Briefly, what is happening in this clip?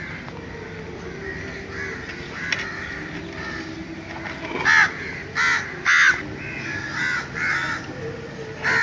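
Crows cawing again and again.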